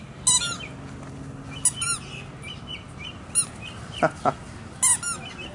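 Squeaky rubber ball squeaking as a puppy chews on it: short high squeaks, several in quick pairs, about nine in all.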